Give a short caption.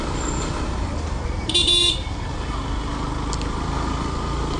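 Yamaha FZS single-cylinder motorcycle engine running steadily at low road speed.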